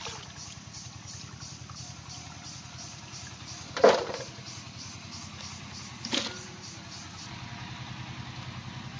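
Hands sloshing sliced potatoes in a large pot of water, with two sharp splashes about four and six seconds in, the first the loudest. An engine runs steadily in the background.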